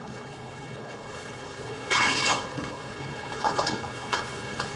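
A metal spatula clanging, scraping and tapping in a wok as chicken in sauce is stirred. One loud clang rings briefly about two seconds in, followed by several lighter clicks and taps.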